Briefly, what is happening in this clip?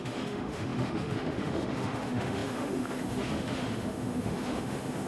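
Narrow-gauge railway carriage running along the track, heard from inside, with a steady rumble and irregular sharp clicks as the wheels pass over rail joints and pointwork.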